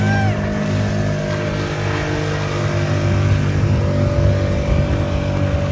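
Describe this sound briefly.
Outboard motors running steadily at speed on open water, with the rush of water and wind.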